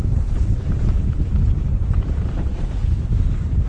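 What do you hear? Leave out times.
Steady low rumble of wind buffeting the microphone of a skier's camera during a descent.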